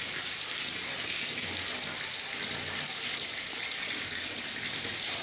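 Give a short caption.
Steady rain falling on a corrugated metal roof: an even hiss scattered with light drop ticks.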